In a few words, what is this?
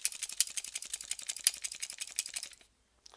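pruning shears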